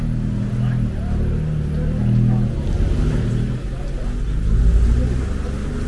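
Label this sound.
car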